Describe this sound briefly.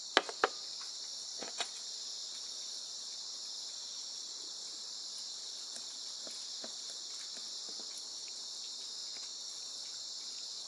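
A steady, high-pitched chirring of insects in an evening chorus, like crickets.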